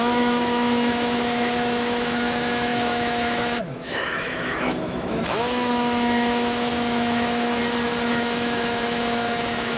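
Tornador ZV-240 Velocity-Vac Dry vacuum running with a steady whine over rushing air. It winds up just after the start, winds down and drops out about three and a half seconds in, winds up again a couple of seconds later, and winds down again near the end.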